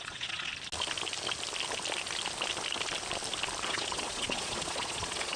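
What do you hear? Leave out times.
Chicken pieces deep-frying in hot oil in a large wok.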